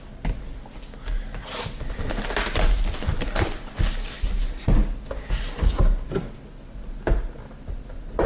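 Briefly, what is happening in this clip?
Hands handling and opening sealed cardboard trading-card boxes on a tabletop: scattered scrapes, taps and rustles of cardboard and wrapping.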